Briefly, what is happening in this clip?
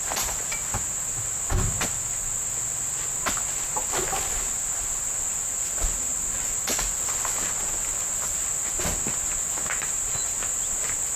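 A steady high-pitched insect drone, with scattered knocks and thuds at irregular intervals.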